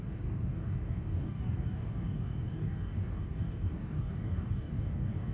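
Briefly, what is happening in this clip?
Boeing 777-200 cabin noise during descent: a steady rumble of the engines and rushing airflow, with a faint steady high whine above it.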